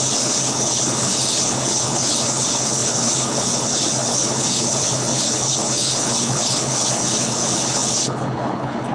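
Yellow 3M abrasive strip held against the rim of a 1977 Suzuki RM125 crankshaft half spinning in a lathe: a steady rubbing over the lathe's hum, smoothing out corrosion pitting on the steel. The rubbing stops abruptly near the end, leaving the lathe running more quietly.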